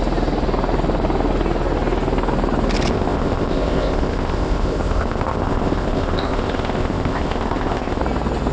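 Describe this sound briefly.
Bell Boeing CV-22 Osprey tiltrotor flying low in helicopter mode, its prop-rotors tilted up: a loud, steady, deep rotor drone with engine noise on top.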